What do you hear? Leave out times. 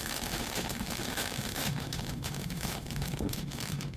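Nestlé Drumstick ice-cream cone's wrapper crinkling and crackling as it is peeled open by hand.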